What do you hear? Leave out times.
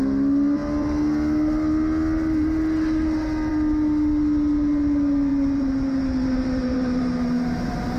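Yamaha R6 inline-four sportbike engine running under load on track, its pitch rising and falling gently with throttle and speed, over wind rush. The engine is firing on only three of its four cylinders.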